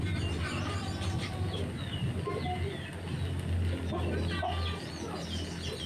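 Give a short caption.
Birds clucking and chirping in quick short calls throughout, over a steady low hum.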